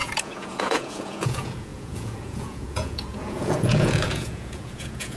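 Plastic dough tubs and a dial thermometer being set down and shifted in a proofing cabinet: a few sharp clicks and knocks near the start and a duller knock about four seconds in, over a low steady hum that starts about one and a half seconds in.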